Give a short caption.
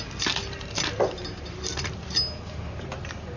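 Cucumber being sliced by hand against the blade of a boti, a run of crisp cuts and light clinks with pieces dropping into a steel bowl.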